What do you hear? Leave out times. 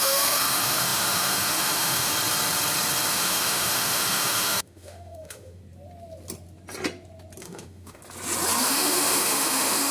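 Brushless DC motor of a homemade electric motorbike driving the rear wheel through its chain.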